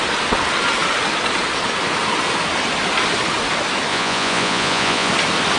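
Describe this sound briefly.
Fast floodwater of a swollen river rushing past, a steady, even noise.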